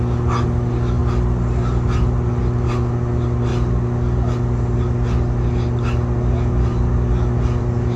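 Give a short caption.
A man doing push-ups on a carpeted floor, breathing with each repetition.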